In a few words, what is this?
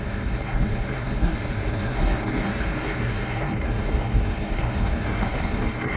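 train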